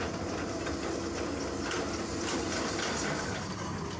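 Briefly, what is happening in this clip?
Komatsu PC200 hydraulic excavator's diesel engine running steadily while it digs dirt, with repeated clanks and knocks of the bucket, rock and machinery.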